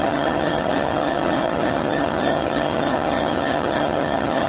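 Class 66 diesel-electric locomotive's EMD two-stroke V12 engine running steadily, a constant drone with a high whine on top.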